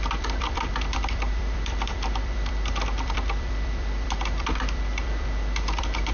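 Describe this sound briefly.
Touch typing at about 50 words per minute on a Fnatic Gear miniSTREAK mechanical keyboard with Cherry MX Silent Red switches, which are linear and dampened. The keystrokes come fast and uneven, with brief pauses between runs.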